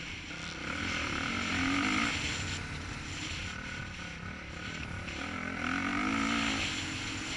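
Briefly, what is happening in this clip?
Motocross dirt bike engine heard up close from on board, revving hard and easing off several times as the bike accelerates along the track.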